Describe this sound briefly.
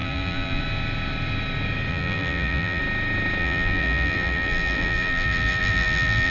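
Helicopter turbine and rotor heard from inside the cabin: a steady turbine whine over a low rotor rumble, on a descent to land on snow.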